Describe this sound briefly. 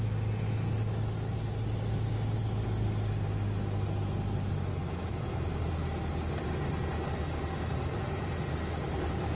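Piston engine and propeller of a light single-engine plane droning steadily inside the cabin.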